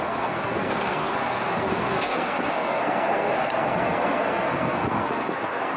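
Jet airliner taxiing at idle power, its engines making a steady, even rushing noise heard across the airfield.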